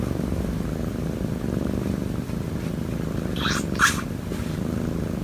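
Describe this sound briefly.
Oriental Shorthair kitten purring softly and steadily.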